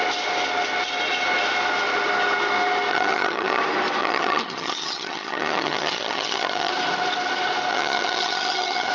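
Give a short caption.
Radiator recycling machine running and cutting up scrap air-conditioner radiators.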